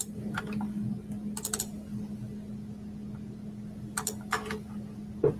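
Computer mouse and keyboard clicks: short, sharp clicks in small groups near the start and again in the last two seconds, with a quiet stretch between them. A faint steady hum lies beneath.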